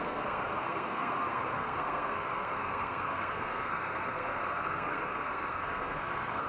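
Steady, even background noise of a large, busy exhibition hall, with no distinct events.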